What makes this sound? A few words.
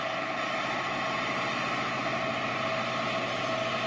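diesel locomotive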